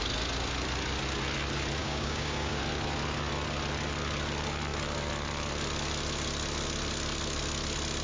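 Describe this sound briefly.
Legal Eagle XL ultralight's zero-turn-lawnmower-type engine, fed by a single Mikuni carburettor, driving its propeller through a reduction drive.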